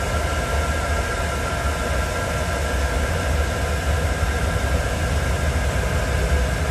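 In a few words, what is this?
machinery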